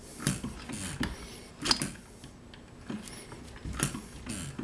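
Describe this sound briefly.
1/3-scale Parsell & Weed hit-and-miss model engine turned over by hand on its first start attempts: irregular mechanical clicking and clattering with a few sharper, louder cracks. The builder found its 6:1 compression ratio too high for it to run well.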